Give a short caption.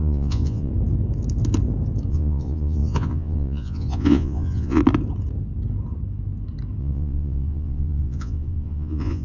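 Soft freezer frost crunching and crackling as it is broken off and crumbled, in many short irregular crackles.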